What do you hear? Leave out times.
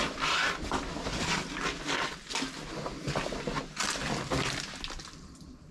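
Footsteps crunching over rubble and litter on a tunnel floor.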